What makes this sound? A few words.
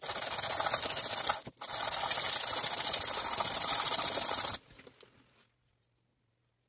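sandpaper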